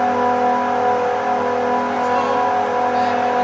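Screw compressors running: a loud, steady machine drone with several even, unchanging tones.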